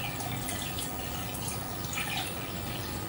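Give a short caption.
Aquarium water trickling and dripping at the surface: a steady splashing with frequent small irregular drips and plops.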